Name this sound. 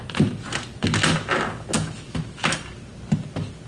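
craft handling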